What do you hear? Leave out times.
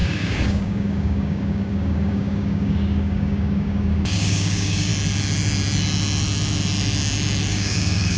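Electric dog clippers running with a steady motor hum, shaving a dog's coat and, in the latter part, the fur between its paw pads with a small cordless trimmer.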